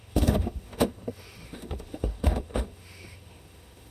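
Fan-Tastic Vent Ultra Breeze vent cover handled and set down over its mounting posts. It gives a series of irregular knocks and rattles, the loudest about half a second in.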